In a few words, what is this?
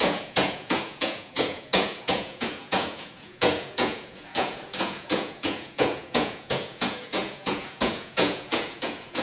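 parrot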